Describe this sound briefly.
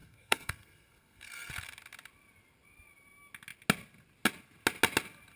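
Aerial firework shells bursting: sharp bangs at irregular intervals, well over a dozen.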